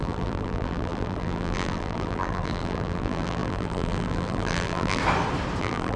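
Train running with a steady low rumble and hum, with a few light knocks and clicks over it around the middle.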